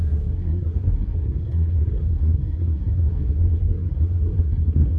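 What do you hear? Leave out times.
Steady low rumble of a car driving slowly, heard from inside the cabin.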